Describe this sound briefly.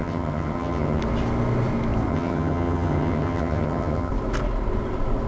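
Mercedes-Benz Citaro facelift city bus's diesel engine idling steadily with the bus standing still: a continuous low rumble under a steady high whine, with a few sharp clicks.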